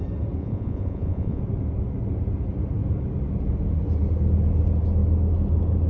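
Steady low rumble of road and engine noise inside a car travelling at highway speed, slowly growing louder.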